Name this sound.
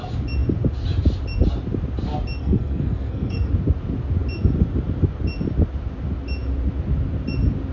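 boat engine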